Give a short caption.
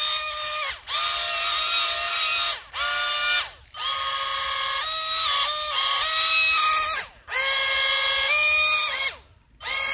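The small electric drive motors of a toy RC amphibious car whining as it runs through water. The pitch steps up and down as the throttle changes, and the motors cut out briefly several times when the throttle is released.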